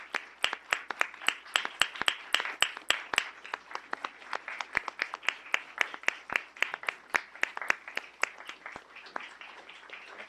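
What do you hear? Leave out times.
Audience applauding.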